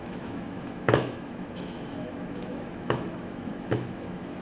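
A few sharp computer mouse clicks, the loudest about a second in and two more about two and three seconds after it, over a steady low room hum.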